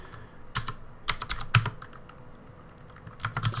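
Typing on a computer keyboard: quick, irregular runs of keystrokes with a short lull in the middle.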